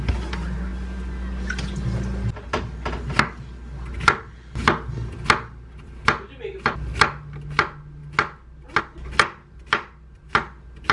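Chef's knife slicing a cucumber into rounds on a wooden cutting board: about fifteen sharp chops, roughly two a second, starting nearly three and a half seconds in, after some quieter handling on the board.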